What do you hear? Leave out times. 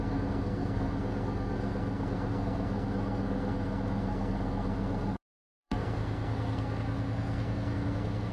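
2011 Chevy Tahoe 5.3-litre V8 idling through a Frankenstein Gibson cat-back exhaust.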